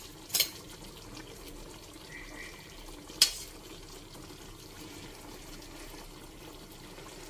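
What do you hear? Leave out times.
A metal fork clinking and scraping against a nonstick pan while thick chicken curry is stirred: a handful of sharp clinks spread out, over a steady low background hiss.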